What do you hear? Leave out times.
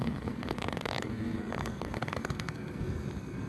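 Steady low rumble with a faint engine-like hum beneath.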